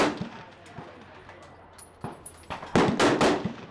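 Gunshots on a firing range: a loud crack just after the start, then three in quick succession about three seconds in, with fainter pops from other firing points between.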